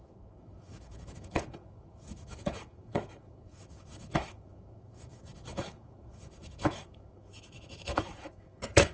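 Chef's knife slicing cucumber and tomato on a plastic cutting board. Each stroke ends in a short knock of the blade on the board, about ten unevenly spaced knocks.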